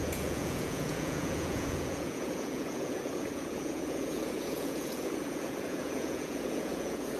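Steady, even mechanical noise with no distinct events. A low rumble underneath drops away about two seconds in.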